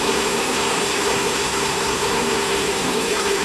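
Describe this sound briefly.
Large vertical band sawmill running, its blade cutting lengthwise through a big log as it is fed past. A loud, steady machine noise with a constant whine.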